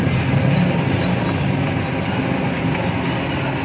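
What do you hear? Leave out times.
Steady low mechanical rumble.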